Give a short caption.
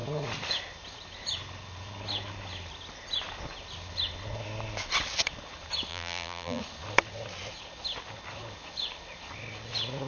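Dogs growling at each other in play as they tug on a sock, with repeated low growls.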